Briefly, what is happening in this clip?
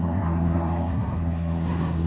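A steady, low mechanical drone with several even overtones, holding the same pitch throughout: a running engine or motor.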